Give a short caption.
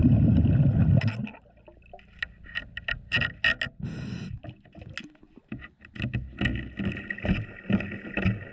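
Underwater sound of a diver's breathing regulator.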